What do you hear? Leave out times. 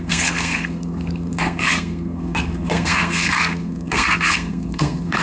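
A spoon knocking and scraping in a metal pan as food in cream is stirred.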